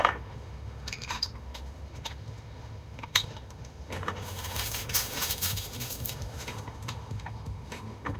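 Scattered small clicks and rustling from a bolt rifle and its scope being handled on a wooden shooting bench, over a steady low rumble. A sharp click comes about three seconds in, and a longer stretch of rustling comes a little later.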